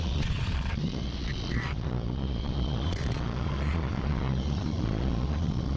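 Zipline trolley running fast along a steel cable: a steady whir and rush, mixed with heavy wind noise on the helmet-mounted camera's microphone, and a few light clicks from the trolley and harness hardware.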